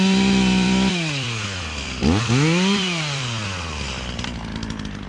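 Echo CS450P two-stroke chainsaw revved to full throttle and held there for about a second and a half, dropping back to idle. It is revved again briefly about two seconds in, then idles.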